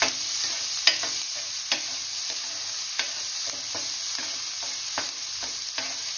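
Diced speck, onion and garlic sizzling in a dry stainless steel skillet, frying in the speck's own fat with no oil added, while a metal utensil stirs and scrapes through them. The utensil knocks against the pan about one to two times a second over a steady sizzle.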